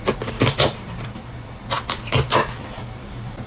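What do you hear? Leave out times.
Kitchen knife cutting green peppers on a wooden cutting board: several sharp knocks at irregular spacing as the blade slices through and taps the board.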